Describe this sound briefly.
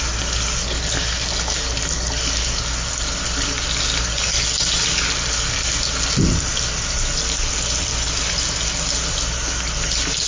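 Bathroom sink faucet running steadily while a doll's wet hair is rinsed under it by hand, with small splashes.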